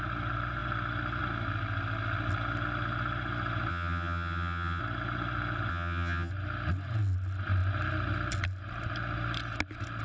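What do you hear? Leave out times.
Motorcycle engine slowing.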